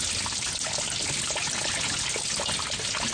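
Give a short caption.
Water trickling steadily, with scattered light ticks and taps over it.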